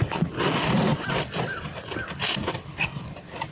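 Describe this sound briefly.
Handling noise from a camera being picked up, carried and set down: irregular knocks, bumps and rustling against the microphone.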